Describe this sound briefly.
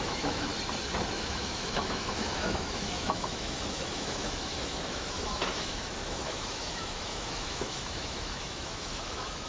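Steady hiss of escaping steam from a JNR Class 8620 steam locomotive, No. 8630.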